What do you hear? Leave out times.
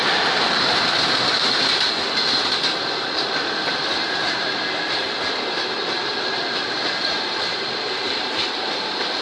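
A passenger train hauled by an ЭП2К electric locomotive approaches and grows louder.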